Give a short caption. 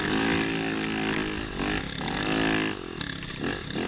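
Dirt bike engine under hard trail riding, its pitch climbing and falling again and again with throttle and gear changes, broken by a few sharp knocks and clatter from the bike over rough ground.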